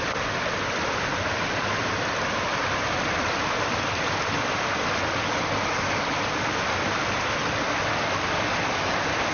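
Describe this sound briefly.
Creek water spilling over a low concrete weir and rushing over rocks below it.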